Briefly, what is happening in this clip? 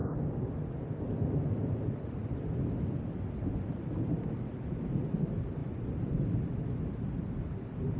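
Heavy rain falling steadily.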